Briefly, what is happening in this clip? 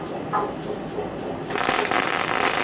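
Metal-cutting bandsaw running through W1 steel round bar under coolant, a steady hum with a high squeal from the blade in the cut.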